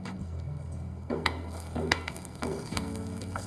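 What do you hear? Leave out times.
A metal spoon scraping and clinking against a hot glass baking dish as roasted chicken drumsticks are turned over, with the cooking juices sizzling. Several sharp clinks stand out.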